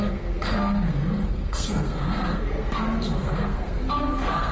嘉義火車站, Chiayi City - At the station platform
At the station platform
18 April 2017, 15:46